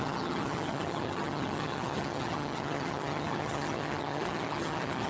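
Angels Flight funicular car running on its rails, heard from aboard: a steady rumble with a low hum, and a thin high whine about two seconds in.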